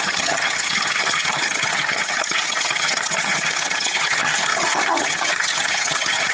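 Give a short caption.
Water gushing steadily, a continuous rushing hiss like a tap or a pour filling a vessel.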